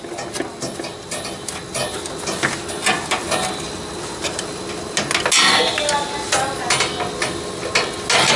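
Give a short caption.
Hand-tool handling noise at the back of a water cooler: a screwdriver and plastic tubing and fittings clicking and tapping.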